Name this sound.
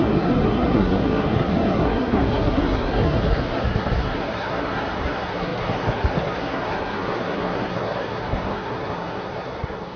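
ocean waves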